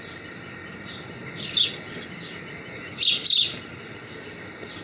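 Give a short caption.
Small songbirds chirping.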